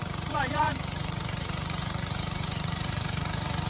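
A small boat's motor running steadily, a low even drone with a fast regular pulse.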